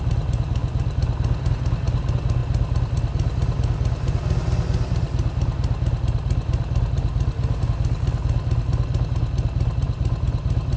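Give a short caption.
Harley-Davidson XR1200's air-cooled V-twin engine idling at a standstill, a steady pulsing beat of exhaust.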